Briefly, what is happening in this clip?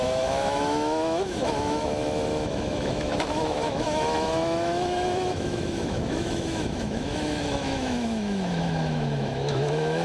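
Competition car's engine heard from on board during a fast run around a cone course, revving up and down as it accelerates and slows.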